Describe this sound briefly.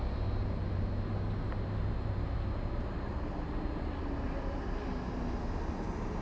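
Steady low rumble of a car in motion heard from inside the cabin: engine and road noise.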